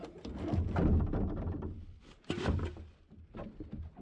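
Plastic wheelie bin lid being opened and handled, giving a run of thunks and knocks. The loudest comes about a second in, and a sharp pair of knocks follows about two and a half seconds in.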